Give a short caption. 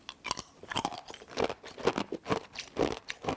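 Ice being bitten and chewed close to the microphone: a dense, irregular run of hard crunches, one after another.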